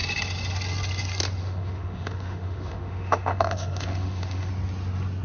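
1/3 HP BOMGIE submersible sump pump's electric motor humming steadily, with a hiss of water and air that cuts off about a second in. A few clicks and knocks from handling the pump come about halfway through.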